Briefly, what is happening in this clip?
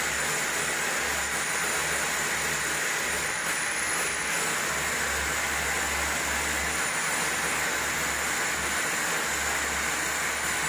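Electric drill boring a hole through a masonry wall, running continuously under load: a steady high whine over a rough grinding noise that starts suddenly and holds without a pause.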